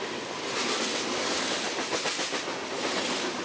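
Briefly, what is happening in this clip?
Freight train cars rolling past on the rails, their wheels clacking over the rail joints.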